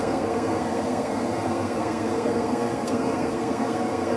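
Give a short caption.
A pot of sauce at a rolling boil on a stove, giving a steady rushing hum with no change in level.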